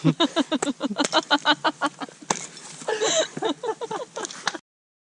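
A woman laughing in a long run of quick, breathy bursts, which cuts off abruptly into dead silence a little under five seconds in.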